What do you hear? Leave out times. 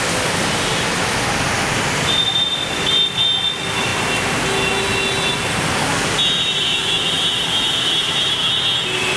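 Steady rain and traffic on a wet city street, with the hiss of rain and tyres and vehicle horns honking again and again in short blasts.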